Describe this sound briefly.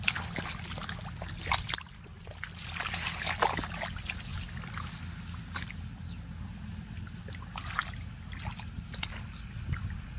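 Hands groping in shallow muddy water, with wet squelching and small irregular splashes and crackles, over a steady low rumble.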